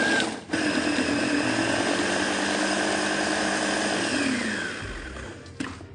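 Electric mini food chopper's motor running at full speed, coarsely chopping red chilies, garlic and shallots. It cuts out for a moment under a second in and starts again, then winds down about four and a half seconds in with its whine falling away, followed by a sharp click near the end.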